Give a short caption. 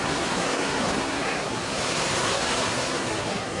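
Atlantic Ocean surf: waves breaking and washing ashore in a continuous rushing hiss that swells and ebbs.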